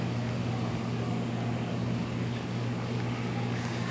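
Steady low electrical machine hum, a few fixed low tones with a faint even hiss and no distinct events.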